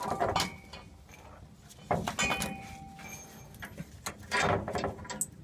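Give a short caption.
Metal clinking and rattling in four short bursts, from a just-removed fuel-tank strap bolt and hand tools being handled. The last burst carries a bright metallic ring.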